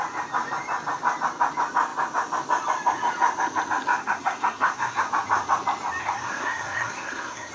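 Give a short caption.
Steam-locomotive sound from a LokSound 5 micro DCC decoder in a Bachmann model USA tank engine, played through a small sugarcube speaker.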